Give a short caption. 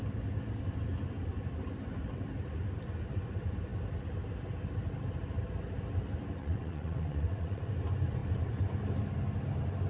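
A car's engine and road noise heard from inside the cabin while driving.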